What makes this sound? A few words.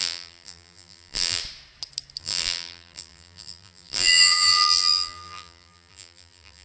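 rifle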